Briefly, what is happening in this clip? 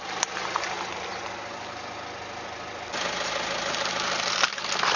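Car engine idling as the tyre rolls slowly onto small plastic toys, with clusters of sharp cracks and crunches as they break under the weight. It comes as a string of short clips, the engine hum changing level abruptly between them.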